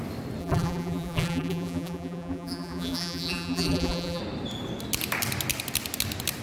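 A basketball bouncing on a gym floor three times, about a second apart, followed by sneakers squeaking as players move for the ball, and a quick run of sharp clicks near the end.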